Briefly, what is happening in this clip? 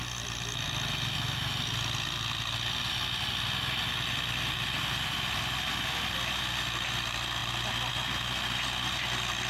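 Farm tractor engine running steadily while working a field, growing steadily louder as the tractor approaches.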